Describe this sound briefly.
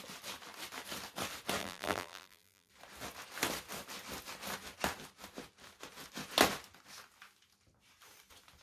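Packing tape and plastic wrapping being cut with a knife and ripped off a shipping box, in several long rasping tears with crinkling.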